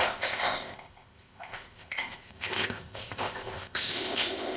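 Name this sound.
chop saw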